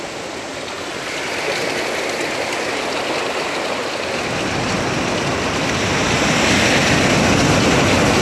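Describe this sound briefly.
Small ocean waves washing up a sandy beach and drawing back, in slow repeated surges.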